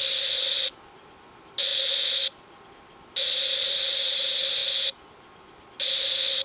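Sony SRF-M85V Walkman radio hissing with static through its headphones, with a faint steady tone under the hiss; no station is coming in. The hiss cuts out abruptly four times, each for just under a second, and comes back.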